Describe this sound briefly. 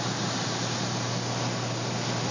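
Single-engine light aircraft's engine and propeller droning steadily in flight, heard inside the cockpit, with a constant hiss of air over the cabin.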